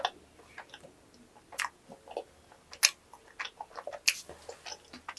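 Chewing a mouthful of chewy yakgwa (Korean honey cookie): irregular short clicks and smacks from the mouth, the loudest about three and about four seconds in.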